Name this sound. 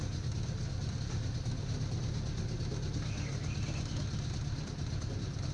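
outboard motor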